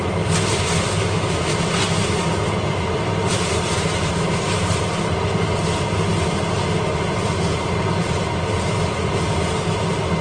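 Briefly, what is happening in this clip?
Steady low hum and rush of a running kitchen fan, with a few brief rustles as vegetables are tipped from a plastic bag into a pot.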